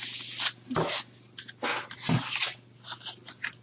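Paper oracle cards rustling and sliding against each other as one card is drawn from a fanned deck and laid down, with a few sharp snaps and taps about a second in and again past the middle.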